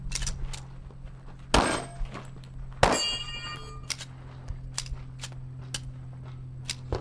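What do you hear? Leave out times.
Strings of rapid pistol shots, mixed with the ringing clang of steel target plates being hit.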